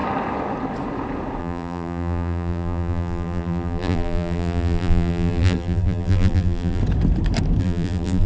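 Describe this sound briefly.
Road noise inside a slow-moving car: the tyres rumble over an old brick street, with many small rattles and clicks from the bumpy surface.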